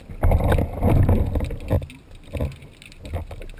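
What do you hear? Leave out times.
Shallow-water surge over a rocky reef heard underwater.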